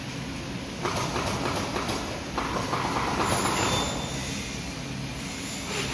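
Aluminium sliding window sash running along its track on its rollers: a steady rolling noise that swells about half a second in and eases off toward the end, with a few light knocks near the end.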